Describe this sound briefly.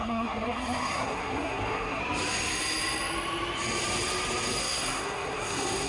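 Seoul Line 2 subway train accelerating, its electric traction motors whining in several tones that rise steadily in pitch, with rail noise and a few short bursts of high squeal from the wheels.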